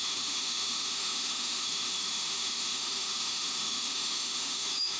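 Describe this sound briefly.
Band sawmill running without cutting: a steady hiss.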